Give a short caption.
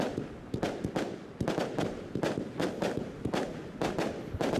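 Consumer fireworks cake (Funke Weissblinker-rot, white and red strobe effects) firing shot after shot.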